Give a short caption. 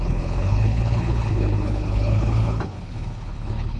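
JCB 3DX backhoe loader's diesel engine running under load while the front loader bucket works soil, its note rising and falling in repeated surges.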